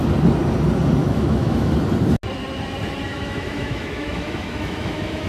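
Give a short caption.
New York City subway trains. One rushes past close by with a loud, even rumble of wheels on track.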